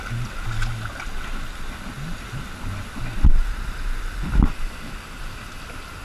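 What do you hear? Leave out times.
Kayak sitting against a lock wall.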